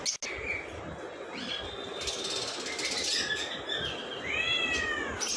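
A cat meowing three times, each call drawn out and rising then falling, the last and loudest near the end, over steady background noise.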